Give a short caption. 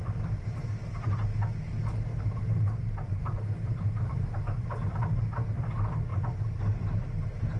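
A vehicle driving over a rough gravel dirt road: a steady low engine and road rumble, with scattered clicks and rattles from stones under the tyres and the shaking bodywork.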